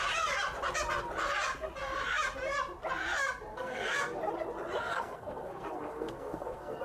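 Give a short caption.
Flock of chickens clucking.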